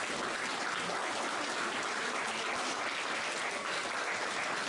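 Audience applauding, many hands clapping together at an even, steady level.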